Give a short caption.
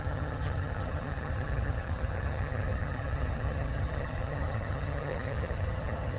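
Massed sirens on a boat's horn array sounding together as a dense, sustained drone over a deep rumble.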